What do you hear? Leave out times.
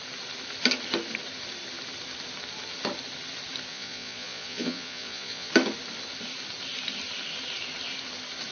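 Jackfruit-seed chops deep-frying in hot oil: a steady sizzle with scattered sharp pops and clicks, and now and then the clink of a metal wire skimmer turning them in the pan.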